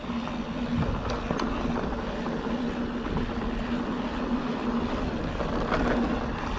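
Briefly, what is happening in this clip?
Mountain bike rolling down a dry dirt trail: tyre rumble, wind on the microphone and knocks and rattles over bumps, with a steady buzz underneath.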